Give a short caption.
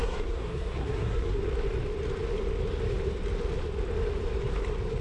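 Steady rolling rumble of a bicycle ridden on tarmac, mixed with wind on the microphone of the bike-mounted camera.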